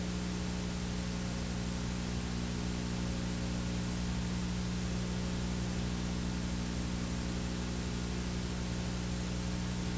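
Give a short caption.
Steady hiss with a low electrical hum under it, unchanging throughout: noise of a blank stretch of tape or transfer with no recorded sound on it.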